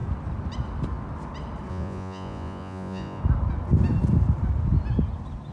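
A goose honking repeatedly: about six short, evenly spaced calls a little under a second apart, over a low rumble that grows louder from about midway.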